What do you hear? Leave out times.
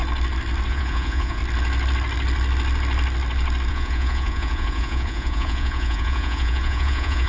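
An off-road vehicle drives along a dirt trail, heard from a camera mounted low on its side: its engine runs under a heavy wind rumble on the microphone, rising and falling with the throttle.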